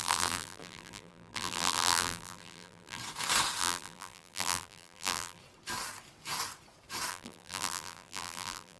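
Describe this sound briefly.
Plastic wrappers of Bourbon Lumonde crisp wafer sticks crinkling as they are unwrapped over a glass bowl.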